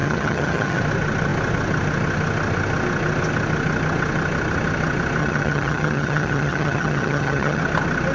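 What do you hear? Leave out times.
Land Rover Defender TD5's five-cylinder turbodiesel engine idling steadily, with a few slight swells in level.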